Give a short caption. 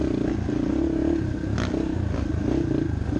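Yamaha TTR230 dirt bike's air-cooled four-stroke single running hard over a rough trail, revs rising and falling, with rattling from the bike.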